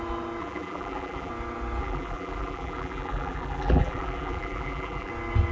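Steady electrical hum in the recording, made of several even tones, with a single sharp knock about three and a half seconds in.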